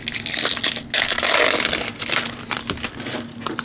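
Foil wrapper of a Topps Chrome football card pack crinkling and tearing as it is pulled open by hand, loudest for about a second starting a second in, with small crackles around it.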